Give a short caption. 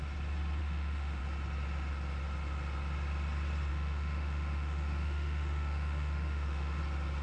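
Large diesel engine of a Caterpillar Challenger rubber-tracked tractor running steadily as it drives in towing a disc cultivator.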